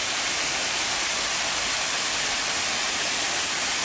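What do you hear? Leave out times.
Small garden waterfall splashing steadily into a pond, a constant rushing hiss.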